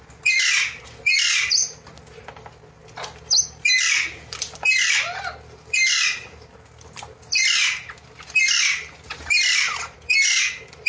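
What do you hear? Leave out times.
Alexandrine parakeets calling.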